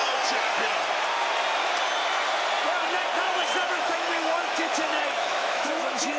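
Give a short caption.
Large arena crowd cheering and shouting without a break, many voices at once, in celebration of a heavyweight knockout.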